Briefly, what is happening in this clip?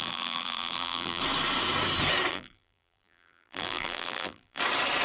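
Power drill drilling a hole, run in several bursts.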